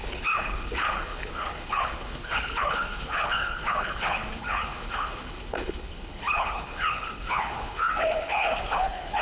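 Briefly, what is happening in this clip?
Beagles baying in quick, overlapping calls while running a rabbit's scent trail.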